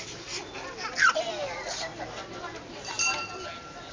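Toddler's voice: a loud, high squeal that falls in pitch about a second in, among chatter and babble. Near the end a clear ringing tone starts and holds.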